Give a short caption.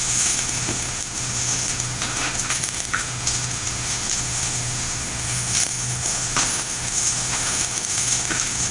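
Stuffed snake gourd pieces sizzling steadily in oil in a nonstick pan on low heat, with a steel spoon now and then clicking and scraping against the pan as the pieces are turned.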